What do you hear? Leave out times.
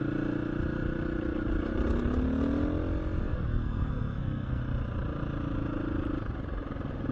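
KTM 350 EXC-F trail bike's single-cylinder four-stroke engine running under way, its revs rising and falling several times as it changes gear.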